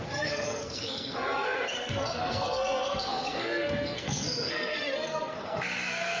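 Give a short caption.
High school basketball game in an echoing gym: a basketball dribbling, players and spectators shouting and talking.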